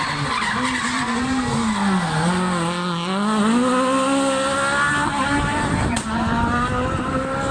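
Small hatchback race car's engine at high revs, braking into a hairpin: the pitch drops over the first three seconds, then climbs again as the car accelerates out of the bend and holds high as it pulls away uphill.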